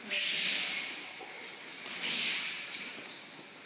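Two sharp hissing swishes about two seconds apart, each fading over about half a second, made by an aikido teacher's pivoting body turn; the first is the louder.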